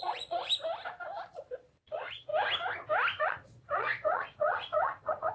Squeaking Guinea Pigs
Squeaking sounds of guinea pigs
guinea, pig, pigs, sound, squeak, squeaking, squeal, squealing